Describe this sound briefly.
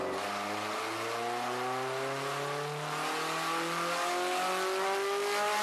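Honda B20 VTEC four-cylinder on open headers making a full-throttle pull on a chassis dyno.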